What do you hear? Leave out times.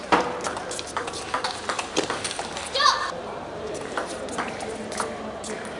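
Table tennis rallies: a celluloid ball clicking back and forth off the bats and table, with audience applause and cheering between points and a few short shouts.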